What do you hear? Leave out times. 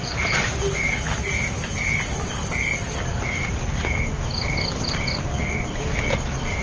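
Night chorus of insects and frogs.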